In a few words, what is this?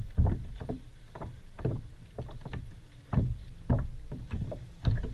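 kayak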